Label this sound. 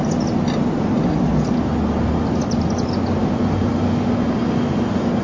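city ambience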